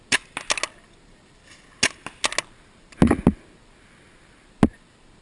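Scattered sharp pops of paintball fire, about a dozen at uneven intervals, the loudest about three and four and a half seconds in.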